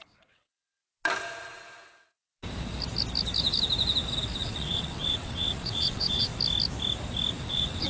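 Chorus of autumn insects, crickets chirping in a steady pulsing rhythm with faster trills over a low background hiss, starting about two and a half seconds in. Before it, a single sharp ringing hit about a second in, fading away within a second.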